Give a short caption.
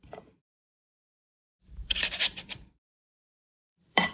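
Metal spoon scraping thick cake batter in a glass mixing bowl, heard in two separate short bursts with silent gaps between.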